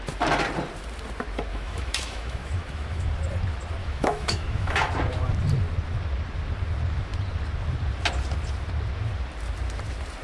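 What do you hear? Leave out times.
Dry wood knocking, cracking and scraping as sticks and branches are pulled from a pile of dead timber and gathered for firewood.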